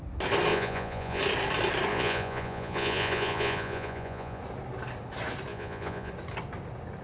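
Coal forge running under forced air: a steady mechanical whir and rush of the blown fire that starts suddenly about half a second in. A few light knocks come near the end.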